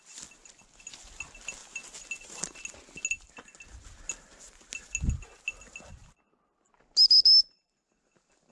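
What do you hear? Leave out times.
A gundog's collar jingling quickly and irregularly as the dog moves through dry leaves and brush, with rustling and small clicks.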